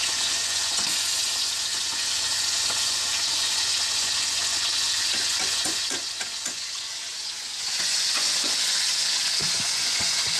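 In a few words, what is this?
frying fish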